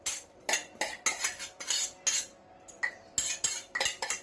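A metal spoon clinking and scraping against a stainless steel cup, about three sharp clinks a second with short pauses, as coarsely chopped green chillies are knocked out of the cup.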